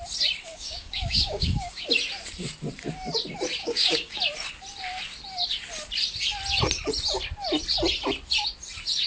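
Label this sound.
fox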